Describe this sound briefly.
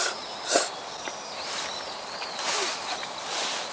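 Noodles being slurped in short noisy bursts while eating tonkotsu ramen.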